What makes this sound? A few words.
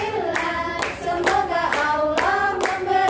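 group singing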